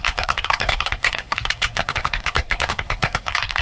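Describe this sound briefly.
Fast, continuous typing on a Redragon K617 keyboard with lubed Ajazz Douyu switches and Cherry-profile ABS keycaps.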